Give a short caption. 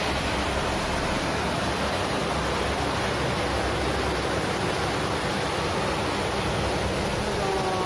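Floodwater rushing through a street and pouring down a flight of steps as a fast torrent, a steady loud rush of water.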